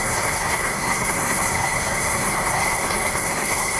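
KitchenAid Classic stand mixer running steadily, its motor whirring as the dough hook kneads bread dough.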